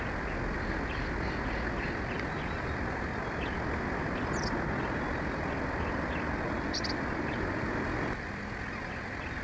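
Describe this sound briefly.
Outdoor ambience of a steady hiss of wind and background noise.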